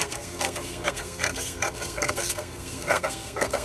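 Scissors snipping through a thin paper napkin: a series of quiet, short, irregular snips.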